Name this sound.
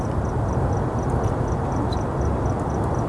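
cricket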